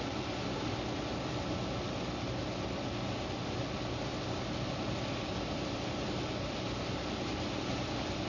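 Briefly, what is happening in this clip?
Steady engine and wet-road tyre noise heard inside the cab of a Volvo semi-truck cruising on a rain-soaked highway.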